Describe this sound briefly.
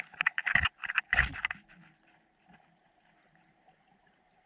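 Water sounds picked up underwater, with bursts of rapid clicks and knocks over a faint steady hum.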